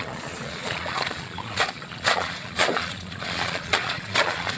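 Water spinach (kangkong) being pulled up by hand, roots and all, from wet mud: short splashes and squelches with leaves rustling, about twice a second.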